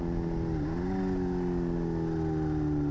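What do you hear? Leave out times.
Kawasaki Ninja H2's supercharged inline-four engine running loud, its pitch falling in steps with short sharp upward jumps, as when slowing through the gears with downshift blips.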